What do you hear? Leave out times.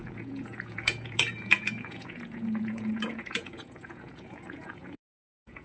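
A stainless steel pot of fish and greens soup simmering, liquid bubbling.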